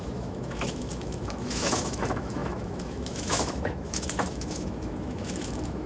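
Loose gravel crunching and shifting under hands and bare feet, in irregular scrapes and clicks as a person pushes up off the stones and steps across them.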